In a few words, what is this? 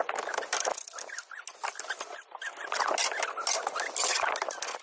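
scaffolding work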